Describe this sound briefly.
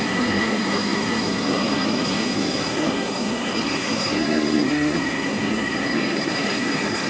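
Sanitaire SC679J commercial upright vacuum running steadily with a high whine, pushed across low-pile carpet.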